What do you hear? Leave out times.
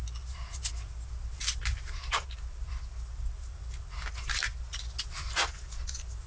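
Small plastic RC car kit parts and hand tools being handled on a work mat.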